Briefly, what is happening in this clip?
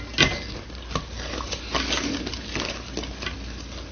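Chocolate cake batter being stirred by hand in a stainless steel mixing bowl, the utensil clicking and scraping irregularly against the metal sides.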